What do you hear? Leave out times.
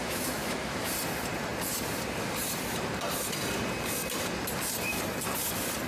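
Automatic two-lane T-shirt bag making machine (KS-1000D) running.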